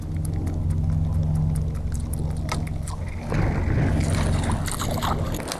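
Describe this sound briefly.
A topwater pencil lure being worked across the surface, splashing and spitting water, over a steady low mechanical hum with light ticks.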